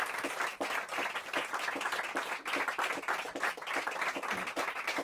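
Audience applauding with steady, continuous hand clapping.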